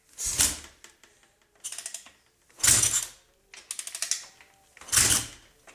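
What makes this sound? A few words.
ATV kick start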